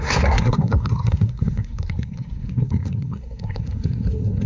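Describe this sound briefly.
Water lapping and splashing around a camera microphone held at the sea surface.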